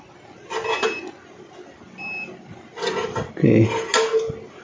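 Short high beeps from a multimeter's continuity tester as the test lead touches the rice cooker's switch contacts, once about a second in and once about two seconds in, with clicks and rattles from handling the appliance's metal body.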